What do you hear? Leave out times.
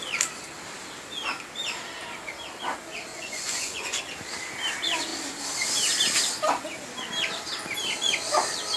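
Chickens calling: many short, high chirps and clucks scattered irregularly, some sharper and louder than others.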